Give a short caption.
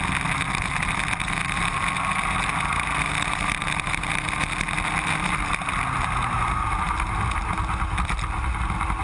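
Racing go-kart engines running hard, their pitch slowly rising and falling with the throttle, heard from a camera mounted on a kart.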